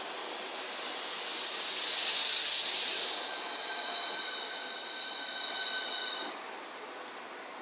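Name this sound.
train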